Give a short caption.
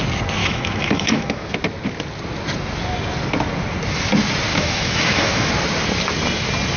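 Clear plastic water-shield sheet being peeled off a car door's inner metal panel, crinkling and rustling, with several sharp clicks and snaps.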